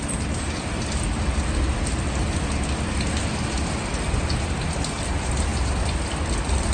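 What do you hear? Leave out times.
A thin stream of water trickling out of a drainage pipe in a stone wall and splashing onto a rock in a shallow pool: a steady splashing with many small drip ticks.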